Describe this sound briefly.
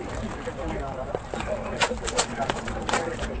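A parcel's wrapping being torn open by hand.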